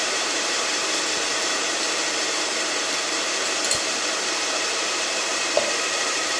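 Steady fan-like hiss of background noise, with a soft knock about three and a half seconds in and a light click about five and a half seconds in as the mixer-grinder jar is handled over the steel tiffin box.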